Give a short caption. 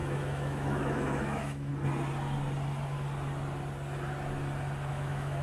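Carpet extraction wand pulling suction across carpet.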